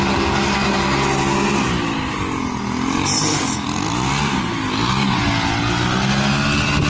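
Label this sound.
lawn tool engine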